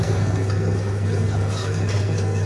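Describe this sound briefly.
Tabletop wet grinder running: its motor hums steadily while the granite stone rollers churn thick, wet rice-and-banana batter in the steel drum.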